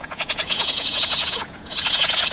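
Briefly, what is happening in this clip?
Litter of raccoon kits, their eyes not yet open, chittering continuously in high-pitched rapid trills, in phrases with a couple of brief breaks.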